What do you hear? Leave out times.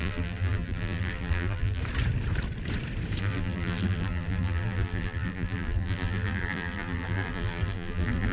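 Wind buffeting the microphone on a moving mountain bike, over a continuous rumble of tyres rolling on loose rock and gravel, with frequent small knocks and rattles from the bike jolting over stones.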